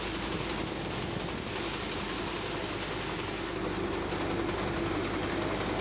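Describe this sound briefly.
Soybean thresher running steadily under load as dried soybean plants are fed into its drum: a continuous loud mechanical rattle and hum that holds even throughout.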